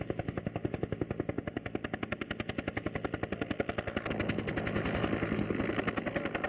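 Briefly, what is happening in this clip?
Bell UH-1 Huey helicopter's two-bladed main rotor thumping rapidly in flight, with a turbine whine that slides down in pitch.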